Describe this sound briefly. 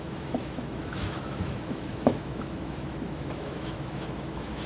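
Marker writing on a whiteboard.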